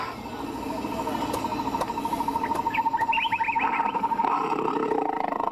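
Bio-acoustic wild boar repeller's loudspeaker playing its sequence of recorded animal calls, meant to drive wild boar off the crop. It plays a steady pulsing tone, which gives way to a rougher, rapidly pulsing call about four seconds in.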